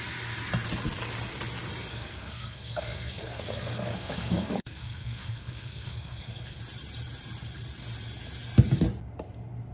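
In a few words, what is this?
water tap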